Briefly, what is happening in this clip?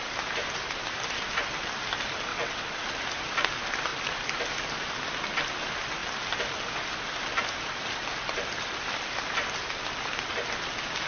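Steady rain falling, an even hiss with many small, irregular drop ticks.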